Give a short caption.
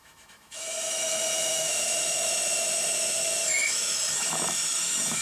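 Compact trim router running at high speed, cutting into plywood: a steady high whine in two long stretches.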